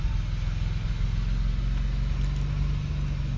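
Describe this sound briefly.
Off-road 4x4 engines running.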